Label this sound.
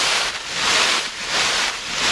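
footsteps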